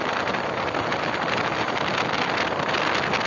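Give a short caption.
Steady rush of wind on the microphone mixed with wheel-on-rail noise, heard from the open doorway of a passenger coach with the train running at full line speed.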